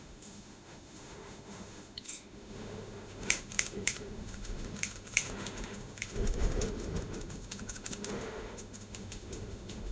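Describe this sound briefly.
Close-miked ASMR handling sounds: irregular light clicks, scratching and rustling of small objects moved around the head, with a few soft low thumps.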